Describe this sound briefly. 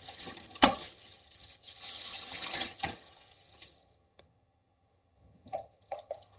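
A sponge being squeezed and worked through thick foamy paste in a sink basin: wet crackling and squelching with a few sharper pops.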